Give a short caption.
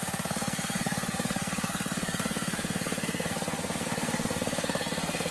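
Mini bike's small single-cylinder engine running, now that a kink has been taken out of its fuel line.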